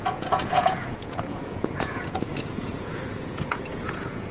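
Steady high-pitched insect chirring, with a few faint short calls in the first second and again around two seconds in.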